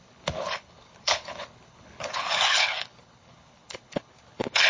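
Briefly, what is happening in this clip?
Handling noise from small 1:72 plastic model KrAZ 6322 trucks and their trailer: scattered sharp plastic clicks and several brief rustling scrapes as the pieces are turned over in the hands and set down on a wooden floor.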